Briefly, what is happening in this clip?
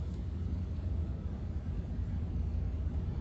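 Ferry engine running under way with a steady low rumble, mixed with the wash of water and air along the deck.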